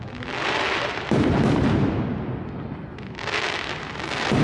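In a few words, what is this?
fireworks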